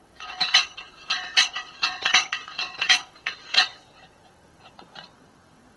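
Homemade sliding hammer driving a metal pepper-support pipe into the ground: a run of about five or six ringing metal-on-metal clanks, each under a second apart, stopping about four seconds in.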